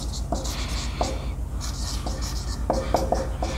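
Dry-erase marker squeaking and scratching on a whiteboard as letters are written in short, quick strokes. A steady low hum lies underneath.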